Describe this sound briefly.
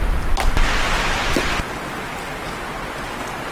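An axe striking wood in a few separate chops, unevenly spaced.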